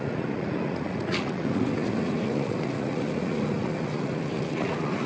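A steady, low mechanical hum, like a motor running, with a short rush of noise about one and a half seconds in.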